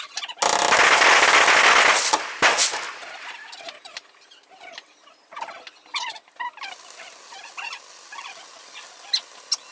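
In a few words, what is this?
fireworks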